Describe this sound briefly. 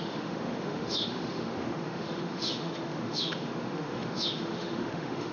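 A bird chirping.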